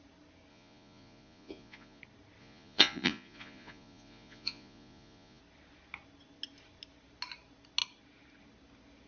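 A glass lid set down on a glass bowl with a loud clatter about three seconds in, then metal chopsticks clicking several times against a glass container as kimchi is lifted out. A faint steady hum runs underneath.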